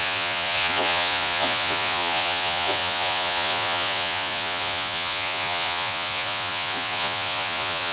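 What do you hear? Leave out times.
Nendran banana pieces cooking in ghee and melted jaggery in a pan, with a steady sizzle as a wooden spatula stirs them. Now and then there is a sharp tap of the spatula on the pan.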